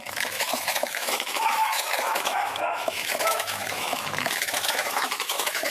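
A dog lapping water from a stainless steel bowl: a rapid run of wet laps and small clinks against the metal.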